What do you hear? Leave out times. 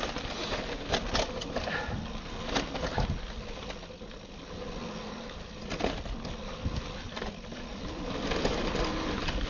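Bicycle ridden over a gravel road: tyres crunching and the bike rattling over stones in many small knocks, with wind rumbling on the microphone. The loudness swells and falls with the riding.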